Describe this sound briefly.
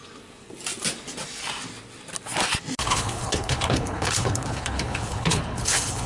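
Short taps and knocks from hands handling a plywood window panel and a PVC pipe chute.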